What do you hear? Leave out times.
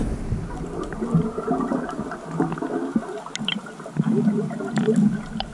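Scuba diver breathing through a regulator underwater.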